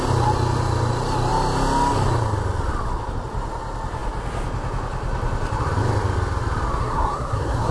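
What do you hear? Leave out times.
Sport motorcycle's engine running under way, its pitch rising again and again as it accelerates through the gears and dropping as it shifts or slows.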